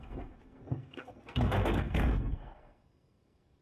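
A low rumbling noise with a few knocks, then a loud burst of harsh noise about one and a half seconds in that lasts about a second before dying away.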